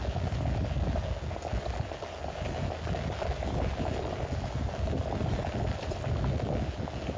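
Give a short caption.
Heavy rain falling on grass and a wet dirt path, a steady hiss with a low rumble and countless small drop ticks, together with footsteps of someone walking on the wet path.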